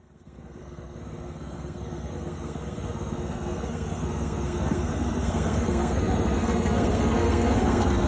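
Firewood processor's engine running steadily. It comes up faintly about half a second in and grows steadily louder.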